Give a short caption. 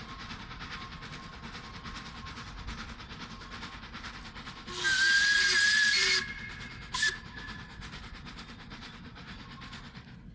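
Narrow-gauge steam locomotive blowing its whistle: one long blast with a rush of steam.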